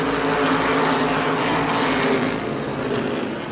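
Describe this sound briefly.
A field of race car engines running laps on a short oval.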